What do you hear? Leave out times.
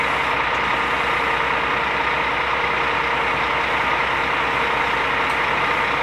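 Fire brigade truck engine running steadily, with a constant whine over the engine noise.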